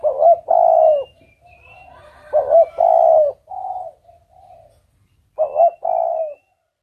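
A dove cooing in three phrases, each a short note followed by a longer coo, with faint high chirps of other birds in between.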